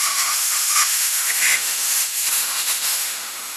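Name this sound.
compressed air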